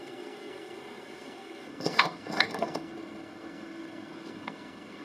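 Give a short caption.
Small metallic clicks and scrapes from rusty parts of an old lamp housing being handled and unscrewed.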